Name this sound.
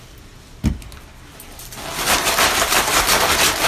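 playing cards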